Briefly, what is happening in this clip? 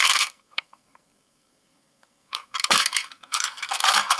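Plastic Plarail toy train cars (yellow Seibu 9000 series) being handled.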